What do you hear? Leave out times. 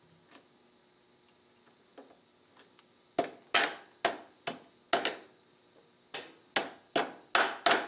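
Pliers working a cotter pin into a motorcycle's rear axle nut.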